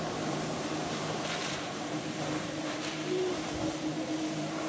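Jet ski engine running steadily under load as it pumps water up the hose to a flyboard, with the hiss of the water jets and spray over it.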